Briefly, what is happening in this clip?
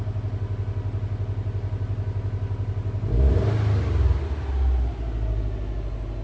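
Subaru WRX STI's turbocharged 2.5-litre flat-four running through its stock factory exhaust.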